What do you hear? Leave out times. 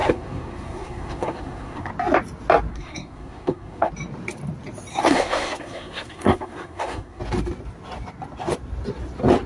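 Steel push rods from a Simca Aronde engine being pulled out and pushed into a cardboard holder: irregular light clicks, scrapes and cardboard rustles, coming in clusters with short pauses between.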